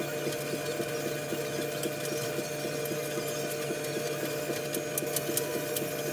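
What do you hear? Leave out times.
Laundry machine running with a steady mechanical hum.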